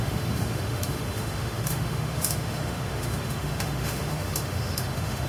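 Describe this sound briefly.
Steady rushing of a gas burner and sizzling of oil in a wok frying chicken skin, with scattered light clicks of metal utensils and scissors.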